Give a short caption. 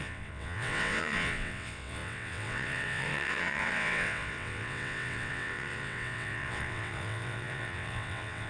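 2007 Ski-Doo MXZ 600 X-RS snowmobile's two-stroke engine running at low, steady throttle.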